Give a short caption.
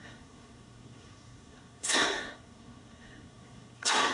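Three short, sharp, forceful exhalations from a man lifting a kettlebell.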